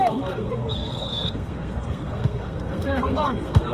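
Crowd chatter around an outdoor volleyball court, with a short steady high whistle blast about a second in. Near the end, a single sharp smack of a hand hitting the volleyball, the loudest sound, as players shout.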